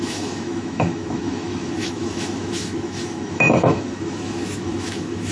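Kitchenware clinking: a light tap about a second in, then a short clatter with a brief ringing clink about three and a half seconds in, over faint steady room hum.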